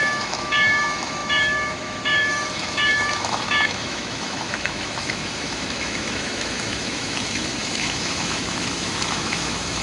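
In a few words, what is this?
level crossing bell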